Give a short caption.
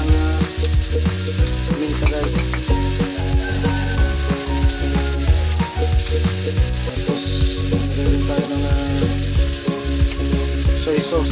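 Beef strips and sliced shiitake mushrooms sizzling steadily as they stir-fry in hot oil in a non-stick wok, with a wooden spatula scraping and turning them now and then.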